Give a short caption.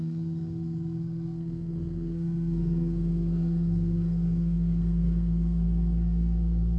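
Airliner engines heard from inside the cabin as the plane begins to taxi: a steady drone with several held tones.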